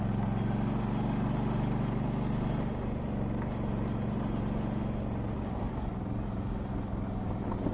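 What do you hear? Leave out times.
Suzuki V-Strom 650's V-twin engine running under way on a gravel track, its note rising and falling gently with the throttle.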